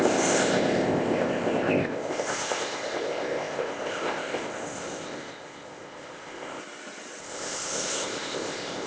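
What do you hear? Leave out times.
Stainless-steel commuter passenger coaches rolling past on curved track, the wheels rumbling on the rails with a few brief high-pitched wheel squeals.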